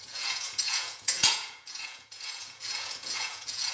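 Raw peanuts being dry-roasted without oil in a steel kadhai, stirred with a steel spoon: a rattling scrape of nuts and spoon against the metal pan about twice a second, with one sharp knock of the spoon on the pan about a third of the way in.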